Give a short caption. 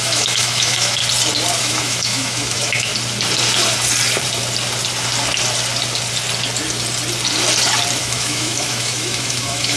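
Food sizzling in a nonstick frying pan over a gas burner, with a fork scraping and tapping the pan now and then.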